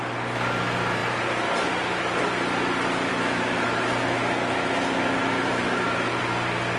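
A small passenger ferry's engines running steadily at the pier: a constant hum with an even rush of noise over it that grows a little about half a second in.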